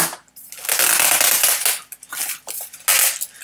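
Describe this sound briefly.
Packing material and a cardboard shipping box being rummaged through by hand: irregular bursts of loud rustling and crinkling.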